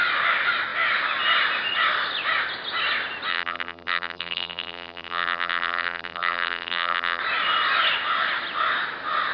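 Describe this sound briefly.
Birds calling: a dense, continuous run of harsh calls.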